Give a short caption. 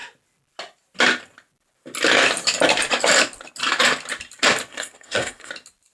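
Close handling noise.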